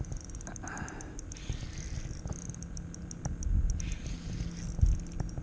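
Spinning reel ticking in quick runs of sharp clicks while a hooked redfish is fought on the rod, over a low rumble.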